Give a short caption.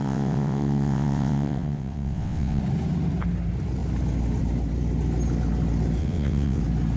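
Off-road Jeep's engine revving up and down in repeated bursts as it crawls up a wet rock ledge, with a steady low engine drone underneath.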